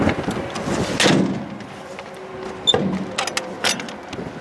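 Utility-body storage compartment doors being handled: a series of latch clicks and knocks, the loudest about a second in and a sharp click about two and a half seconds in.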